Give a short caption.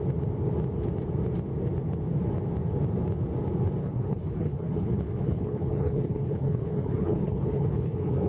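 Cabin noise inside an Airbus A319 airliner descending on approach, heard from a window seat over the wing: a steady deep rumble of engines and airflow.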